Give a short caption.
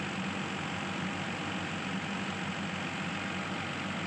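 Fiat 480 tractor's diesel engine running steadily at constant speed, belt-driving a threshing machine, engine and thresher sounding together as one steady mechanical din.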